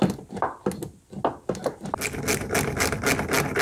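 Plastic intake manifold of a Mini Cooper S knocking and scraping against the engine as it is worked into place by hand: a few sharp knocks in the first second, then a run of quick clicks and rubbing in the second half.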